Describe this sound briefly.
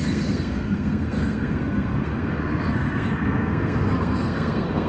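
Freight cars of a Union Pacific manifest train, mostly covered hoppers with some tank cars, rolling past with a steady rumble of steel wheels on rail.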